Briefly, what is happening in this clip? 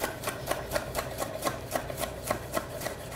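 Kitchen knife julienning bell peppers on a wooden cutting board.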